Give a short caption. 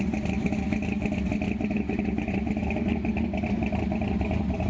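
Modified 1955 Chevrolet two-door's engine idling steadily, a loud rough rumble with no revs.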